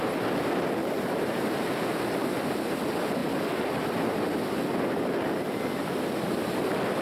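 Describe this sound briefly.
Sea surf breaking and washing in, a steady rushing noise with no distinct single crashes.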